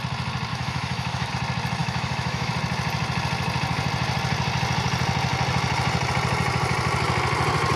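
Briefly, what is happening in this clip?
Chang Tuo 12-horsepower two-wheel power tiller's single-cylinder diesel engine running steadily under load as its rotary tiller churns the soil, growing steadily louder as it drives closer.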